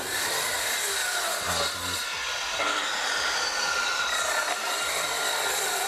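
Handheld electric circular saw cutting lengthwise through a thick wooden plank. The motor whines steadily under load, its pitch dipping and recovering now and then as the blade bites.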